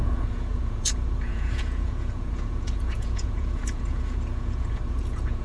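Ice cream being chewed, with scattered small clicks from the plastic spoon and mouth, over a steady low hum inside a car.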